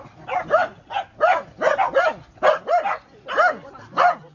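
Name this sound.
dog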